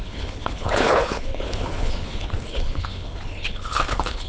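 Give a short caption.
Fingers mixing and squishing boiled rice with dal on a steel plate, heard close up on a lapel microphone, with scattered small clicks and soft mouth sounds.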